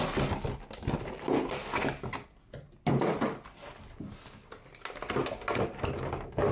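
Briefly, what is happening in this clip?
Cardboard Pokémon TCG collection box being torn open by hand: irregular bursts of ripping, crinkling and rustling with many sharp clicks and snaps.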